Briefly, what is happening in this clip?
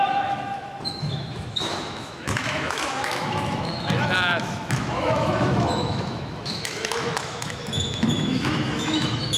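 A basketball game in a gym: a ball bouncing on the hardwood floor amid players' indistinct shouts and calls, all echoing in a large hall.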